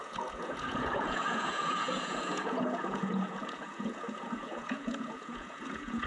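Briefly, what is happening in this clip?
Underwater sound of a scuba diver breathing through a regulator.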